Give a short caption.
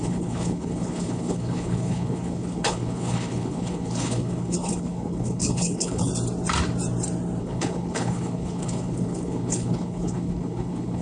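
Metal tongs clicking and tapping against a nonstick frying pan as fried bread pieces are lifted out of hot ghee and fresh slices are laid in. Scattered sharp clicks over a steady low hum.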